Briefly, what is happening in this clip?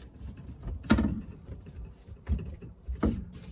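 Half-inch particle-board cabinet base being pried and yanked loose by hand.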